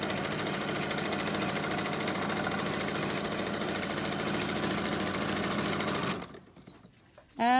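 Janome domestic sewing machine running at a fast, steady stitching rate during free-motion thread painting, stopping about six seconds in.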